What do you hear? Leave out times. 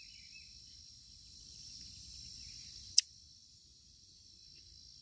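Steady high insect drone with a few short, high, curved chirps, two groups of them. Four sharp clicks stand out.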